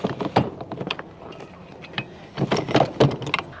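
Light metallic clicks and clinks from the sections of an aluminium telescoping ladder being adjusted: one sharp click about half a second in, a few scattered ones, then a cluster of clinks around three seconds in.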